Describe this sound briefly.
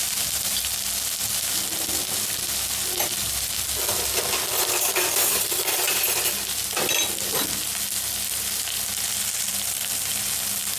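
Sliced onions sizzling in hot oil in a metal kadai, the hiss slowly dying down.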